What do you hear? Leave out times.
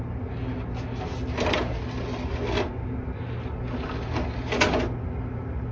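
Pioneer PDR-W37 three-disc changer's tray and loading mechanism working: a series of short mechanical clicks, whirs and clunks as the tray opens and closes and the changer loads a disc to read its table of contents.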